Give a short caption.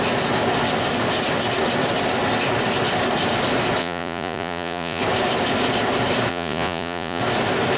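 Hand-held bow sander, a sanding strip stretched in a bow-shaped frame, rubbed rapidly back and forth over a small piece of wood to clean up a rounded inside corner.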